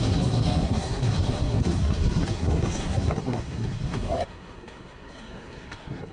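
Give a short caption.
Narrow-gauge (760 mm) steam train's carriages running, heard from an open carriage window: a loud rumble of wheels on rail with clicks over the joints.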